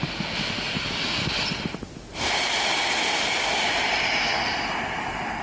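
Slow, audible breathing close to the microphone: a faint inhale of about two seconds, a brief pause, then a louder, longer exhale that fades away.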